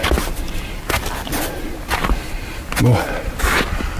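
Hiker's footsteps on the old snow of a névé, a steady series of steps about one every three-quarters of a second.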